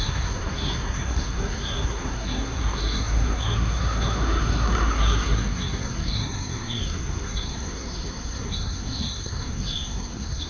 Beitou, Taipei - Early in the morning
Early in the morning, Sony PCM D50 + Soundman OKM II
北投區, 台北市 (Taipei City), 中華民國, 23 June 2012, 04:34